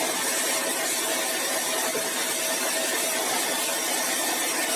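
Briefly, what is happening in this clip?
Sawmill saw running steadily with a continuous hum.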